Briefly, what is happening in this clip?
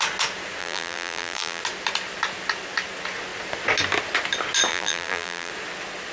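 Metal spoon clicking and clinking against a small glass bowl while baby food is scooped up: about fifteen short, light clicks, some in quick clusters, between otherwise quiet stretches.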